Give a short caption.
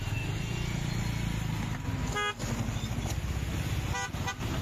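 Steady low rumble of road and wind noise from moving vehicles.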